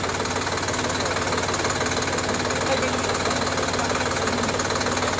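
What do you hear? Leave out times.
A tractor's diesel engine idling steadily, with several people talking around it.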